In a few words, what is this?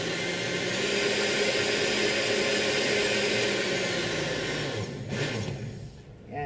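blender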